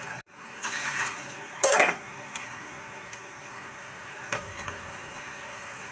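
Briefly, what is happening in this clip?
Tap water running and splashing over okra pods in a bowl, a steady rush.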